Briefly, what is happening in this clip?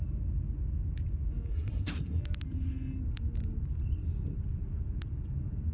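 Steady low rumble of a car driving, heard from inside the cabin, with a few light clicks over it.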